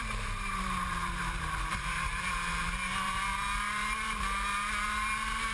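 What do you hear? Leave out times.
KZ2 shifter kart's 125 cc two-stroke engine at racing speed, heard onboard, running loud throughout, its pitch climbing and falling again and again as the kart accelerates down the straights and slows for corners.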